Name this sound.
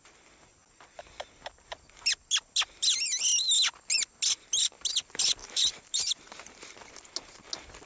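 saddle tack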